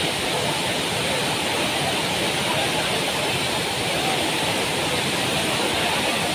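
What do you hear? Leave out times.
Floodwater rushing over rocks in a swollen mountain stream: a steady, loud roar of churning white water.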